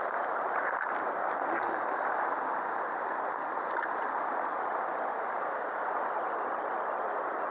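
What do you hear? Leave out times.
Steady rush of a shallow river's current. Over it come a few sharp clicks.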